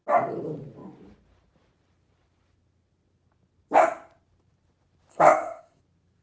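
Miniature dachshund puppy barking: one bark about half a second in, then two more sharp barks about a second and a half apart later on.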